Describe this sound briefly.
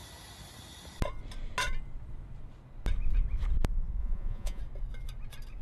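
Metal clinks, knocks and rattles of a folding stainless-steel coffee dripper being taken from its pouch, opened and set on a steel cup.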